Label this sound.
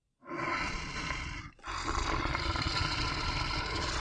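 lion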